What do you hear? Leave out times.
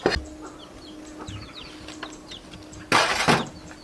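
Sounds of hands stuffing a raw whole chicken with lemongrass.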